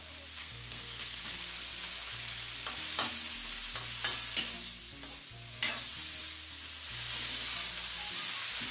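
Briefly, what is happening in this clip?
Goat meat frying in a metal wok, sizzling, while a metal spoon stirs it, scraping and clicking against the pan many times.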